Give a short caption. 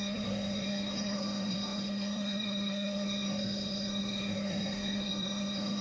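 MD 520N helicopter's turboshaft engine and rotor system running steadily during a descent to a landing, heard from inside the cockpit. It is a loud, even low hum with several fainter, higher whines held steady above it.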